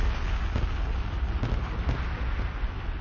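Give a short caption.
Propane tank fireball.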